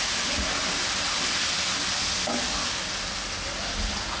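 Fish roe and onion masala sizzling in a non-stick frying pan while a wooden spatula stirs and turns it. A steady sizzle that eases a little in the second half.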